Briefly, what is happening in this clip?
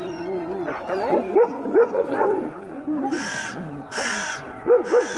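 Crows cawing overhead in short, loud calls.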